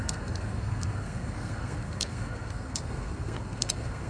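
Pearls clicking against one another and against the mussel shell as they are picked out and dropped into the other shell half: a few short sharp clicks, two in quick succession near the end, over a steady low rumble.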